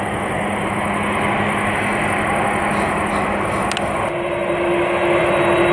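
Steady jet engine noise at an airport. About three and a half seconds in, an edit cuts it with a click to the louder engines of a Boeing 747 on the runway, running with a steady whine.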